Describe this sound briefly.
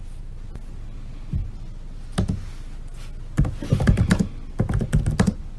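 Typing on a laptop keyboard: a few scattered key presses.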